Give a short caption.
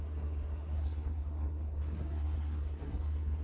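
Low, steady drone of a ferry's engines, heard aboard the moving ship, with a constant haze of wind and water noise over it.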